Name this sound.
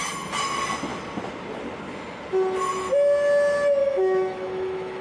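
diesel locomotive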